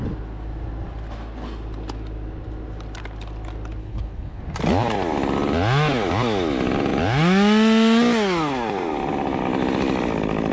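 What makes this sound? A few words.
chainsaw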